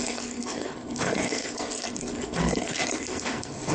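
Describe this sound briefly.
Fluffy shaving-cream slime being worked by hand: irregular squishing, crackling and small popping sounds.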